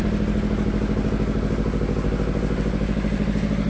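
Kirloskar HA294 two-cylinder air-cooled diesel engine of a 15 kVA generator running steadily at no load, heard through its closed soundproof canopy. It runs smoothly in one even note.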